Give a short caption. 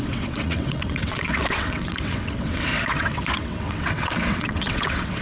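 Hands crumbling wet sand-cement chunks into a tub of water: water sloshing, with irregular sharp crunches, splashes and drips as crumbs and powder fall in.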